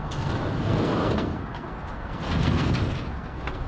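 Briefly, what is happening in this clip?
Soda cases being pulled from a delivery truck's side bay and handled: a run of clicks, knocks and clatter with several louder bumps, over a steady low hum.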